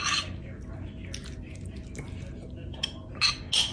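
Metal spoon scraping and clinking against a ceramic bowl while tuna salad is spooned out of it: a short scrape at the start and sharp clinks near the end.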